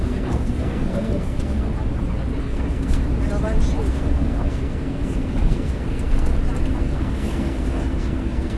Bus nach Leuk im Wallis
Busgeräusche nach Leuk für Umsteigen in Zug
Inden, Schweiz, 9 July 2011